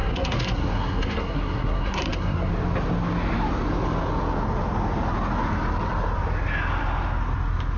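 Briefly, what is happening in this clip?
Heavy truck's engine running with a steady low drone.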